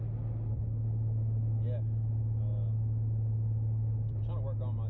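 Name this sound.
car engine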